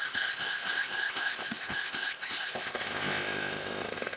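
A 125cc four-stroke ATV engine with no carburetor, test-fired on starting fluid, catches at once and fires unevenly for a couple of seconds. It then speeds up in a rising note and cuts out abruptly at the very end.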